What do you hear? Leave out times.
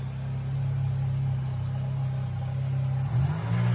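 An engine idling steadily with a low, even hum.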